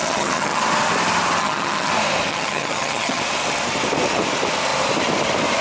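Radio-controlled monster truck's small engine running, its pitch wavering up and down as the throttle changes.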